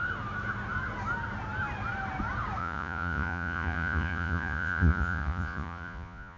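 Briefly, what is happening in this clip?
Emergency vehicle sirens sounding, one in a slow wail that rises and falls.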